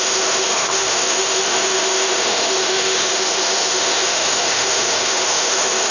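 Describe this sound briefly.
A wood lathe spinning a maple ball with a steady hum.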